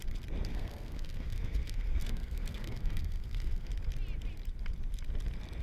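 Dog scooter rolling fast over a wet dirt trail: steady low rumble of the tyres and wind on the microphone, with scattered ticks and rattles from the scooter.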